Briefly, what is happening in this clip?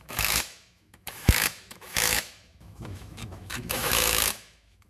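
Cordless impact driver running in bolts on an engine block, in four short bursts of rattling hammering.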